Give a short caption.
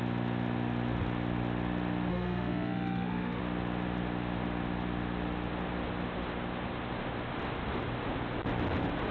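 Steady electrical buzz with many fixed overtones in the audio of an analog FPV video recording. It keeps the same pitch whether the quad's motors are stopped or spinning, so it is interference in the recording and not the motors.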